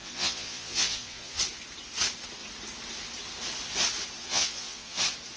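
Plastic bag rustling in rhythmic swishes, about every half second: four, a pause of over a second, then three more, over the steady hiss of rain.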